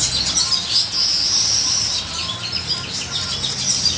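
Birds chirping outdoors: many short, high calls in quick succession over a steady high-pitched note.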